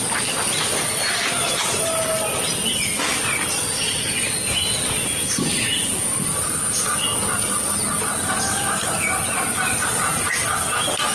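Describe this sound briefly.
Birds chirping and calling over a steady high-pitched whine.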